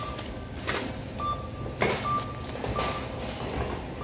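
Supermarket checkout barcode scanner beeping as items are scanned: short single beeps at one pitch, repeating at uneven intervals, with a few sharp knocks of goods or a cart in between.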